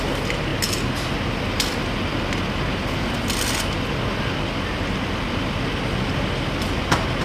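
Steady rumble of street traffic and idling vehicles, broken by a few sharp clicks, the loudest near the end, and a brief hiss about three and a half seconds in.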